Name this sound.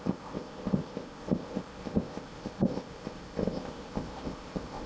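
stylus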